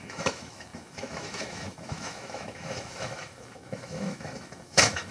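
Paper rustling and crinkling as it is handled, with a sharp click at the start, a smaller one just after, and a louder sharp knock about four and a half seconds in.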